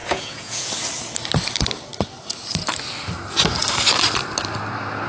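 A quick run of sharp knocks and clicks, the two loudest close together about one and a half seconds in, followed by lighter taps and rustling: handling noise of things being moved at a shop counter.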